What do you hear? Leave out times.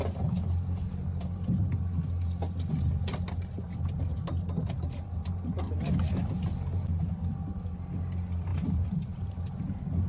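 Small kicker outboard motor running steadily at trolling speed, a constant low drone with a few short clicks over it.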